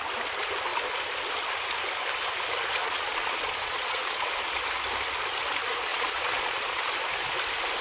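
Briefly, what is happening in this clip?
Shallow stream water rushing and rippling over rocks, a steady flowing sound.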